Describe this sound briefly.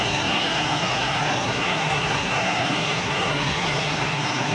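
Jodel D112's single-engine propeller drive, a Continental A65 flat-four, running steadily at cruise power, heard from inside the small cockpit as a loud, constant drone.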